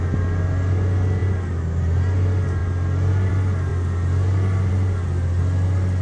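Amphibious duck-tour vehicle's engine running steadily, a loud low drone.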